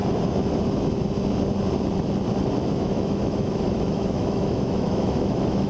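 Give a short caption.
Engine and pusher propeller of a North Wing Maverick 2 ultralight trike running at steady cruise power in flight: a constant drone that holds one pitch throughout.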